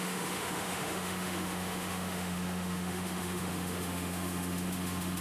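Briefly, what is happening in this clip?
Kubota DC-70 rice combine harvester running under load as it cuts and threshes rice: a steady diesel engine and threshing drone with a constant low hum.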